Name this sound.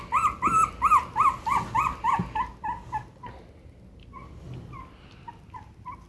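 puppy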